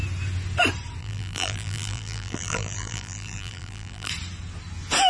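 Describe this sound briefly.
Dog barking at intervals: about five short, sharp barks.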